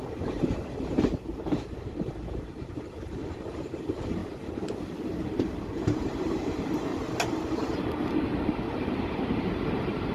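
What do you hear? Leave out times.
Passenger train coaches running at speed, heard from an open doorway: a steady rumble and rattle of wheels on rail, with a few sharper clacks.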